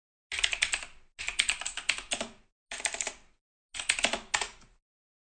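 Typing on a mechanical computer keyboard: four quick runs of key clicks with dead gaps between them.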